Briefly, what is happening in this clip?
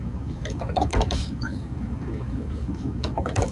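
Typing on a computer keyboard.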